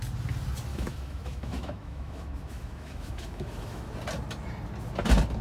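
Knocks, clicks and rubbing from handling inside a van's passenger cabin, with one sharper, louder knock about five seconds in, over a low steady hum.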